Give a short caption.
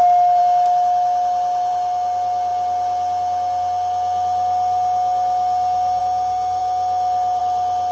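Small electric motor spinning a disc with a copper strip pressed against it: a steady, high whine over a faint low hum. The copper strip is being heated by friction against the spinning disc.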